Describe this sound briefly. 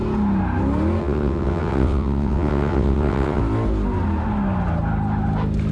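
LS V8 engine of a swapped Mazda Miata NB revving up and down as the car drifts, heard from inside the cabin.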